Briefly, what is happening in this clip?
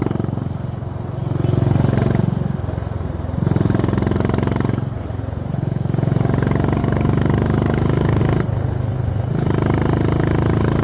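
Honda H'Ness CB350's single-cylinder engine and exhaust under way.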